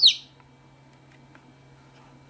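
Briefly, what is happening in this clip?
Newly hatched Fauve de Hesbaye chick peeping.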